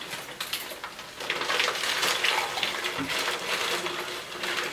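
Plastic turkey wrapping crinkling and rustling in irregular crackles as gloved hands peel it off a raw, still-wet whole turkey in a sink.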